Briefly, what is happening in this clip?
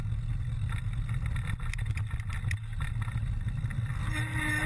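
Mountain bike descending a rough trail: continuous wind buffeting and ride rumble.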